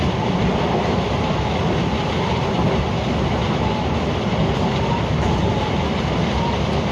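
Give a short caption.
Running noise of a JR West electric commuter train heard inside the passenger cabin: a steady, even din of wheels on rail and traction equipment at speed.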